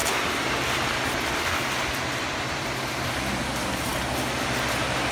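Steady rush of a rain-swollen creek and its waterfall running high.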